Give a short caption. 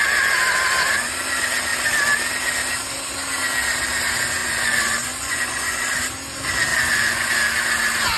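Cordless drill spinning a wire wheel brush against a brake caliper, scouring off flaking paint: a steady motor whine under a harsh wire-scraping hiss.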